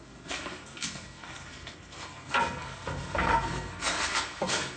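Wet concrete being scraped and pushed by hand across a countertop mold: a string of irregular scraping and sliding strokes, the loudest a few seconds in.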